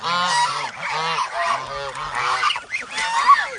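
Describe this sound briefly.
A flock of white domestic waterfowl calling continuously at feeding time, many calls overlapping without a break.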